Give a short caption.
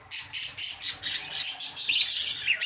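Budgerigars chattering with rapid high chirps and warbles that come and go in spells.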